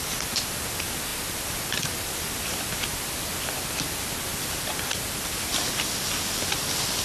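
Cardboard trading cards being flipped through and handled: a few light, sharp clicks and taps of card edges, unevenly spaced, over a faint steady hiss.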